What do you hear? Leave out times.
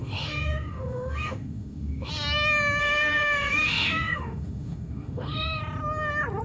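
Adult cat meowing over and over, a mother cat's calling meows to her kittens: about nine meows, some short and some drawn out.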